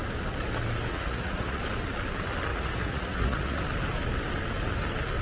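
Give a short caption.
Steady rain falling on a wet street, an even continuous hiss of rain with no breaks.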